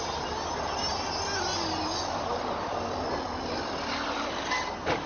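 Arrma Kraton 8S brushless electric RC monster truck driving away across the track: a faint motor and gear whine that rises and falls with the throttle, over tyre and track noise, with two short knocks near the end.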